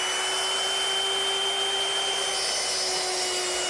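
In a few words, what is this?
router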